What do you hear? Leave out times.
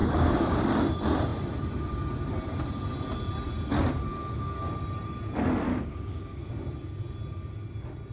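Train running on rails: a steady rumble carrying a thin, steady high whine.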